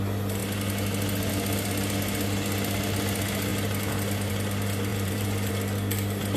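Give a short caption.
Gemsy industrial single-needle sewing machine running to top-stitch a fabric edge: a steady motor hum with a high whine throughout.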